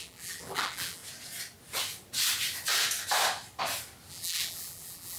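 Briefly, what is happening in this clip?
A cloth wiping a whiteboard in a series of short rubbing strokes.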